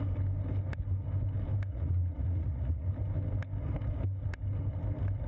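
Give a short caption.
Steady low rumble of wind and road vibration picked up by a seat-post-mounted GoPro camera in its housing while a bicycle rolls along a concrete sidewalk, with scattered small knocks throughout.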